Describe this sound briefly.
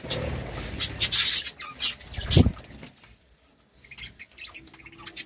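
Budgerigars chirping and chattering, many quick high chirps.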